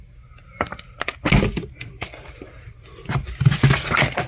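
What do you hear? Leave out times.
Comic books and a cardboard box being handled.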